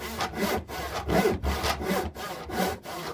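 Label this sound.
hand saw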